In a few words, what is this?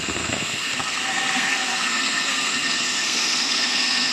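band saw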